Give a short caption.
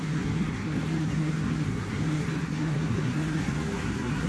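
Rice combine harvester's diesel engine running steadily while it cuts and threshes, a constant low hum over machinery noise, growing slowly louder as it comes closer.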